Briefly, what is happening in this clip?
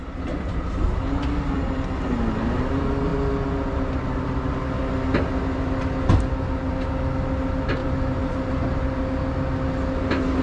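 Heavy rotator tow truck's diesel engine running steadily, its pitch dipping briefly a few times, while the boom controls are worked.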